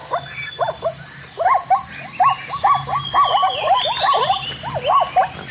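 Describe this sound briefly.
Zebras calling.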